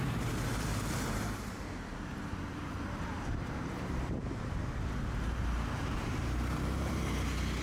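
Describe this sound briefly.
Sports cars driving past one after another, their engines and exhausts swelling and fading as each goes by; among them a Porsche 911 and a BMW saloon.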